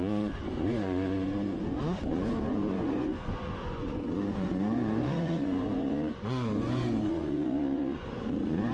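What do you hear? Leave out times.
Dirt bike engine revving hard, its pitch climbing and dropping again and again as the rider works the throttle and gears at speed, with brief dips when the throttle is rolled off.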